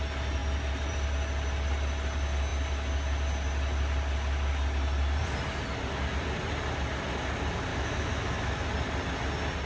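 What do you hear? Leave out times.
2013 Cummins ISX CM2350 diesel in a Kenworth heavy truck starting from the cab: a few faint clicks.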